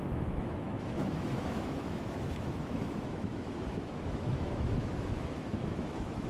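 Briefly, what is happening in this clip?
Whitewater river rapids rushing steadily, heard from a raft riding through them, with wind buffeting the microphone.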